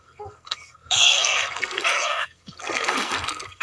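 Shallow water splashing and sloshing as hands and a net trap are worked through it, in bursts starting about a second in and again near the end, the last the loudest.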